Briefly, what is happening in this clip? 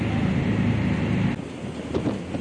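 Combat Boat 90's twin diesel engines running steadily with the boat under way.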